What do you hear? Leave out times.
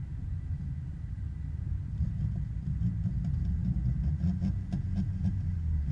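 Low, steady rumble of a car's engine and tyres as it rolls slowly in a line of cars, heard from on board.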